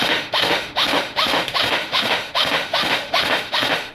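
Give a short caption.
Golden Eagle M16 airsoft electric gun (AEG) firing single shots on semi-auto, BBs through a chronograph: about twenty sharp shots. Six come spaced apart.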